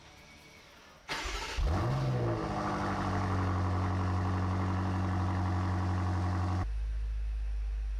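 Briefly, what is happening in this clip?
BMW M8 Competition's twin-turbo V8 starting.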